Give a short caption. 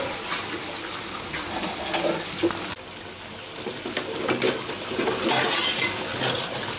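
Balado sauce bubbling in a pan around pieces of pindang tongkol fish.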